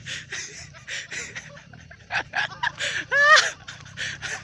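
Breathy, gasping human vocal sounds in short bursts, with one brief rising-and-falling cry about three and a half seconds in.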